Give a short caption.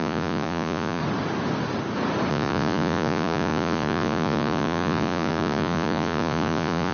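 Water pouring over a dam spillway in a strong current and churning in the river below: a steady, unbroken rush.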